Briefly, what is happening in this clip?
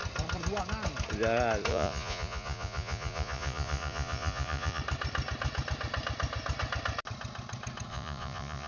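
Single-cylinder diesel engine of a two-wheel hand tractor chugging steadily under load while ploughing wet paddy soil on cage wheels.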